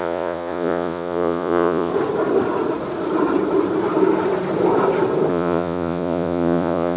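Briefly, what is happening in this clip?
Steady rush of running water in an American beaver's pool.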